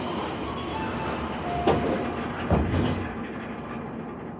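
Inside a Tobu 9050-series commuter train standing at a subway platform, the doors close with two knocks about two and nearly three seconds in. The higher platform noise is then cut off, leaving the quieter hum of the car.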